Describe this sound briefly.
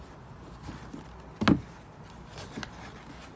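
Handling noise: irregular light taps and knocks, about a dozen.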